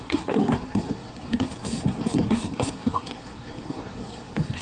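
Light clicks, taps and scrapes of a plastic spoon scooping powdered milk and knocking against plastic containers, quick and irregular at first, then a pause and one sharper click near the end.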